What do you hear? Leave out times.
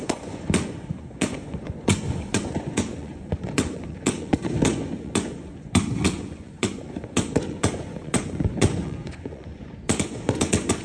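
Fireworks going off.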